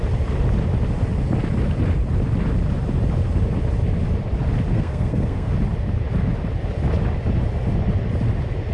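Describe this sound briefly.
Wind buffeting a microphone held out of a moving passenger train's coach, over the steady rumble of the coaches running on the track.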